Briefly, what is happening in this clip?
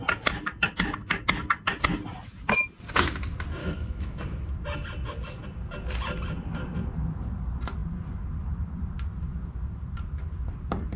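Hammer tapping new steel freeze plugs into a Ford N-series tractor's cast-iron engine block, seating them.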